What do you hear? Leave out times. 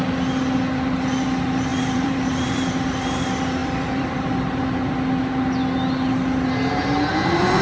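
Electric train power car of a Taiwan Railways E1000-series push-pull Tzu-Chiang express standing at the platform, its electrical equipment giving a steady hum.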